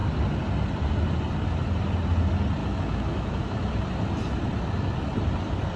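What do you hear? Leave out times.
School bus engine running at idle as the bus creeps through a car wash tunnel, under the steady noise of the car wash equipment.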